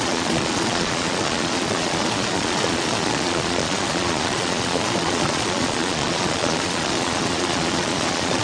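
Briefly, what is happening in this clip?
Muddy, rain-swollen stream rushing steadily over a small rocky cascade, a loud even roar of water.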